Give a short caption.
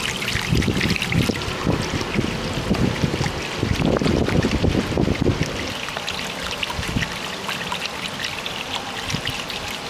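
Water trickling and splashing over pebbles in a baptismal font, spilling from one basin into the next.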